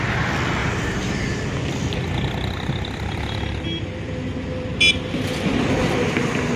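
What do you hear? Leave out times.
Steady traffic noise of cars and trucks passing at high speed on an expressway, heard from above.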